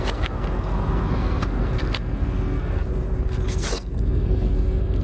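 Wind rumbling on the microphone, with light clicks and a scrape from a foam takeaway box being handled.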